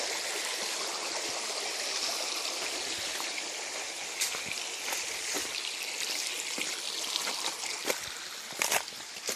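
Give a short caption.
Small stream trickling and babbling over stones, a steady rush of water.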